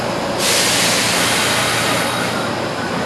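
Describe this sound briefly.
Subway train heard through the underground station: a steady rumble and hiss.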